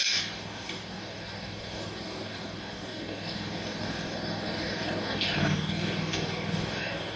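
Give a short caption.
Backhoe engine running steadily.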